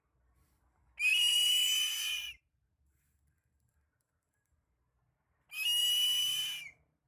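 Two long, high, piercing screams of a bird of prey, each over a second long and dropping in pitch at the end, about four seconds apart.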